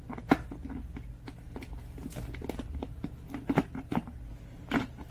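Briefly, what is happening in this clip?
French bulldog gnawing at the cap of a plastic water bottle, trying to get it open: irregular clicks and crackles of teeth and plastic.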